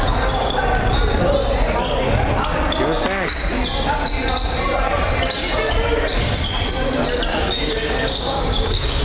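Basketball game in a gym: a ball bouncing on the hardwood court amid the hall-echoing chatter of spectators and players.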